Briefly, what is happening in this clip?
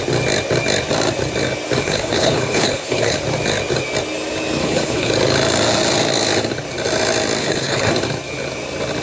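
Electric hand mixer running steadily with a motor whine, beating butter into sugar and flour for a crumb topping.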